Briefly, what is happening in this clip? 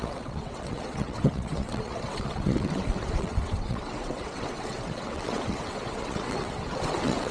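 Water rushing and splashing along the hulls of a Dart 16 sailing catamaran under way, with wind buffeting the microphone in irregular low thumps.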